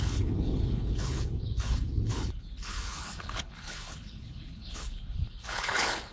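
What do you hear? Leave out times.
Aerosol spray-paint can spraying in many short hissing bursts with gaps between, as outline strokes are sprayed onto a wall.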